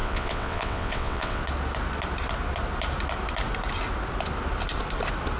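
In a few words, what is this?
spoon and pot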